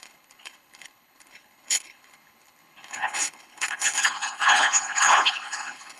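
Ice cubes clinking and shifting in a glass pitcher of iced drink as a dried orange slice is pushed down among them with plastic tongs. A few faint clicks at first, then from about three seconds in a busy run of clinks and scrapes.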